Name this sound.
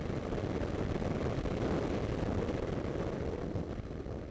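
RC airplane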